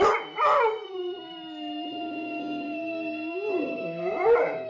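Bullmastiff howling in long, wavering notes, with a couple of short yelps near the start and a rise and fall near the end. A second long note is held over it throughout, its pitch slowly sinking.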